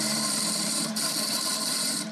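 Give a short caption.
Wood lathe spinning a glued-up wood blank while a hand-held chisel cuts into it: a steady motor hum under a coarse scraping hiss, with brief dips now and then.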